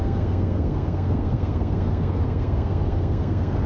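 Steady engine drone of a moving vehicle under heavy wind noise on the microphone, with a constant low hum.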